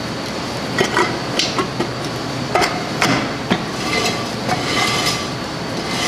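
Cast-iron rear brake drum on a Jeep Cherokee's Dana 44 axle being worked onto the hub by hand: several sharp metallic clunks, then a scraping rub about four and a half seconds in as the drum drags over the brake shoes. The drag means the shoes are adjusted out far enough to contact the drum.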